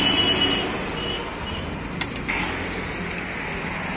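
Steady road traffic going past, with a few high beeps in the first couple of seconds and one short sharp knock just after halfway.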